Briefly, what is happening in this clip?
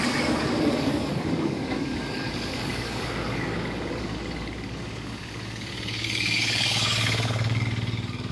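Heavy diesel machinery running steadily: a Vögele asphalt paver working behind a loaded tipper truck, a continuous engine hum under a rougher mechanical noise.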